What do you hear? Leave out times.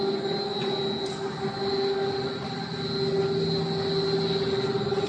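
Twin-screw rubber sheeter running as its two screws work a batch of rubber compound in the hopper. It gives a steady mechanical drone with a constant high whine and a few faint clicks.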